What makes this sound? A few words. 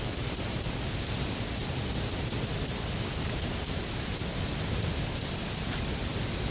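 coyote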